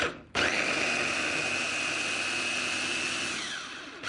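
Electric mini food chopper grinding peeled garlic cloves in coconut oil, run in pulses. A brief run cuts off under half a second in, then a longer run of about three seconds with a steady high whine winds down in pitch. It starts again with a rising whine near the end.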